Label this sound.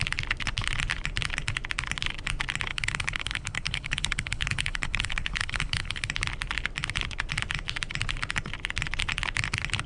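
mechanical keyboard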